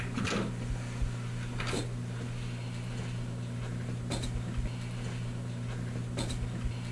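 Steady low hum of room tone, with a sharp click or tap about every two seconds.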